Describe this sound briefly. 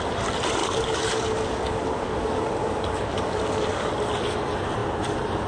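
A hooked fish thrashing and splashing at the water's surface beside a landing net.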